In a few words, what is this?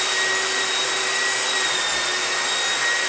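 wall sander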